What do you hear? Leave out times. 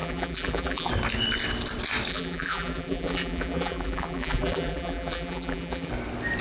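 A man chewing mouthfuls of rice and mutton curry eaten by hand, close to the microphone, with many short wet smacking clicks.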